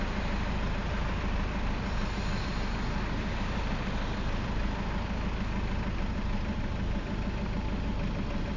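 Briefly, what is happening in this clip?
Bus engine running and road noise heard from inside a moving bus.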